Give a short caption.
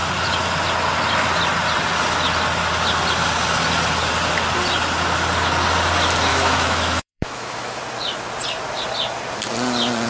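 Bees buzzing at flowers, with birds chirping in the background.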